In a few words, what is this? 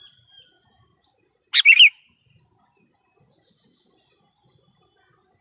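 bulbul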